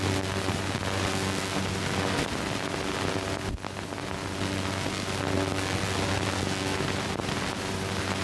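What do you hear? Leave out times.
Steady hiss and crackle with a low hum: the surface noise of an old film soundtrack.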